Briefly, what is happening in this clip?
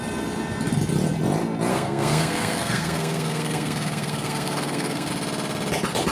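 A long string of firecrackers going off in a rapid, unbroken crackle of bangs, with an engine running underneath.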